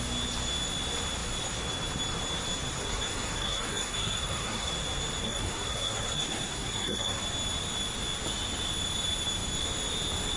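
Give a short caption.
A steady high-pitched whine held on one pitch throughout, with faint scuffs and taps of footsteps on stone steps beneath it.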